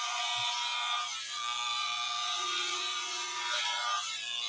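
Electric beard trimmer buzzing steadily as it is run through head hair for a first cut.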